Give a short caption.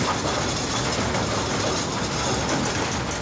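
15-inch-gauge miniature passenger train heard from aboard a rear car while running: a steady rolling noise of the wheels and cars on the track.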